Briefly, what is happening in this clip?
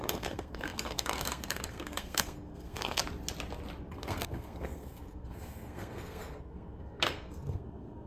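Plastic bags of dashi packs and a cardboard box being unpacked by hand: crinkling and rustling in three long spells, with a couple of sharp clicks between them.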